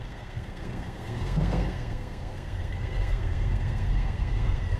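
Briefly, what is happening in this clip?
Car engine and road noise heard from inside the cabin while driving slowly, a steady low rumble that swells and eases.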